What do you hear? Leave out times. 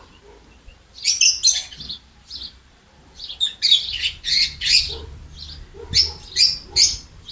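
Small birds chirping: short, high chirps coming irregularly, at times in quick runs.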